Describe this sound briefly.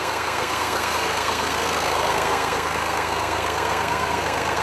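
An old tractor engine running at a steady low speed.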